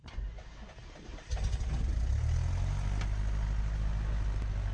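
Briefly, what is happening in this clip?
A Cessna 172's engine heard from inside the cabin, being started.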